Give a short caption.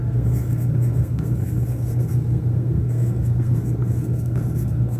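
Pencil scratching on sketchbook paper in short, irregular strokes as letters are written, over a steady low hum.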